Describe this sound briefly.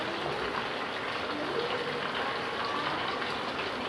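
Chicken pieces frying in oil in a pan, a steady sizzle.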